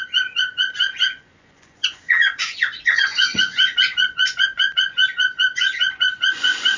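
Cockatiel chirping in a fast, even series of the same clear note, about four a second, with a short pause and then a burst of varied whistles and glides between two and three seconds in. A brief rustle comes near the end.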